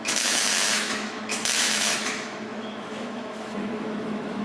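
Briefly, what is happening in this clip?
MIG welder tacking a steel patch panel into a car door.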